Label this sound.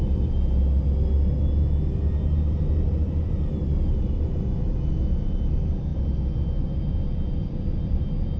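bus engine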